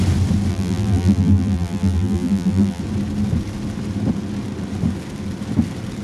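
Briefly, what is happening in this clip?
Inside the cabin of a Volvo S90 driving in heavy rain: a steady low rumble of tyres on the wet road, with rain on the car.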